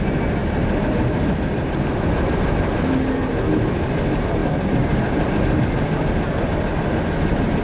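Steady roar of busy downtown street traffic.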